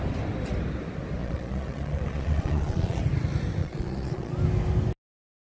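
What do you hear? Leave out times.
Street traffic: motor vehicle engines running and passing.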